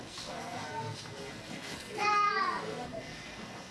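Indistinct talking among a gathering, with a young child's high-pitched vocal cry, rising then falling, about two seconds in.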